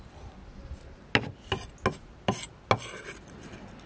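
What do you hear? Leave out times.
Chef's knife chopping green onions on a wooden cutting board.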